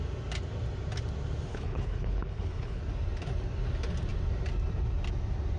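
Low rumble of a car driving slowly over a rough construction road, heard from inside the cabin, with scattered sharp clicks and rattles.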